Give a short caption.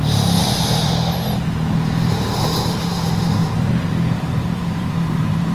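Steady low engine hum running throughout.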